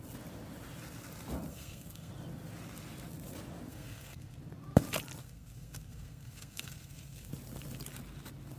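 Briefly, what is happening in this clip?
Hands crumbling balls of compressed charcoal dust and letting the powder trickle through the fingers: a steady dry rustling, broken by a few sharp cracks as lumps snap apart.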